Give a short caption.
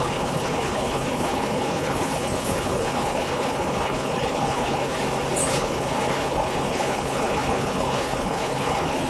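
Through-the-wall air conditioner unit running: a steady fan drone with a constant low hum.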